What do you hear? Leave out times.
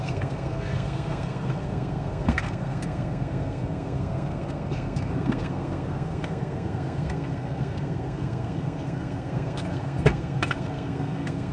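Tupolev Tu-134B cabin as its rear-mounted Soloviev D-30 turbofans wind down.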